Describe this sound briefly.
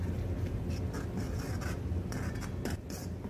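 Steel ladle stirring and scraping a thick masala around a karahi, giving a run of short, irregular scrapes over a steady low hum.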